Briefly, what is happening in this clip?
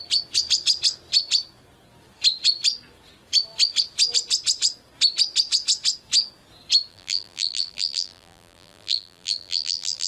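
Female brown-throated sunbird calling in repeated bursts of rapid, sharp, high chips.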